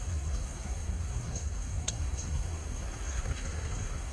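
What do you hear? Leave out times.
Outdoor ambience.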